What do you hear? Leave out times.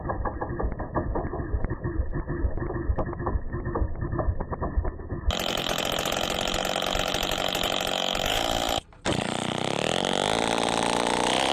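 Simson S51 moped's small two-stroke single-cylinder engine with a transparent cylinder running, in several cuts: a fast, muffled firing beat.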